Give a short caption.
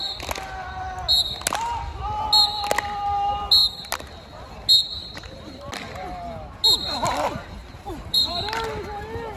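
A football team's pre-game warm-up.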